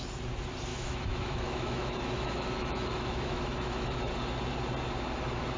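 Carrier AquaSnap air-cooled chiller running with a steady mechanical hum, a low drone with a faint steady tone in it.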